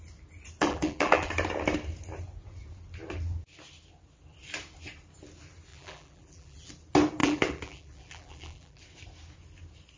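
Light taps and scuffs as a baby monkey moves about with a small plastic ball on a concrete floor, in two clusters about half a second in and about six and a half seconds in, with scattered single taps between.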